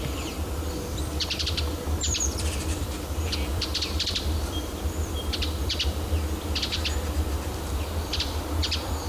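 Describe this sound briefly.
Western bluebirds giving many short chirping calls, singly and in quick clusters, over a steady low rumble.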